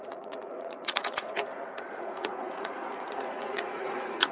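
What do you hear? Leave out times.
Irregular sharp clicks and knocks of particleboard furniture panels and small metal fittings being handled and fitted together, over a steady low hum.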